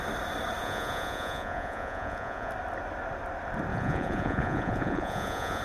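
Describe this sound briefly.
Scuba diver breathing through a regulator underwater.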